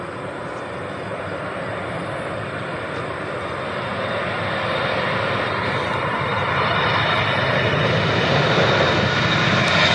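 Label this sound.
jet airliner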